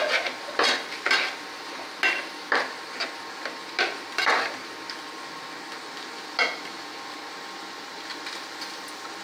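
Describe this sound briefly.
Soaked jeera samba rice being scooped out of a steel bowl into a metal pot of masala: a spoon and hands scrape and clink irregularly against the bowl and pot rims, with stretches of grains rustling as they drop in and are stirred.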